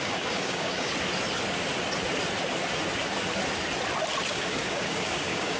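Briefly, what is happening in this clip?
Stream water flowing steadily.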